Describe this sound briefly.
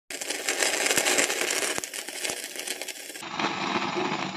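Gas stove burner flame hissing.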